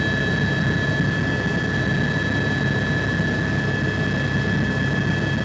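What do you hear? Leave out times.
Bell 206 helicopter in flight, heard from inside the cabin: the steady high whine of its turbine engine over a constant rush of rotor and engine noise.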